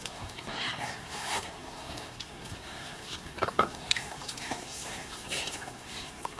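Eating sounds: wet chewing and lip smacking as rice is eaten by hand, with small scrapes and clinks of fingers on steel plates.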